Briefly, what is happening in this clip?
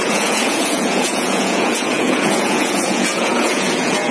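Multihead combination weigher running with frozen chicken drumsticks, the hard frozen pieces clattering over its vibrating stainless steel top cone and feed pans in a dense, steady rattle.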